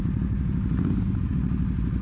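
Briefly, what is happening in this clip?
Motorcycle engine running at low speed, a steady low rumble with fast pulsing.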